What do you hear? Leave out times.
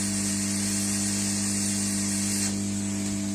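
Hot air rework station blowing onto the laptop motherboard to desolder the charge controller IC: a steady hiss of air over a constant hum.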